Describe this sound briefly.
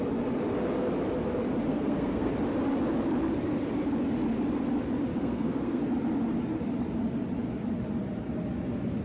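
RER A double-deck electric train pulling into an underground station: a loud rumble that drops in pitch as it slows.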